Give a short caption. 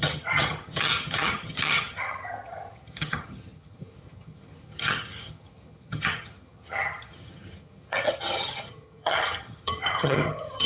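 Kitchen knife chopping an onion on a wooden cutting board.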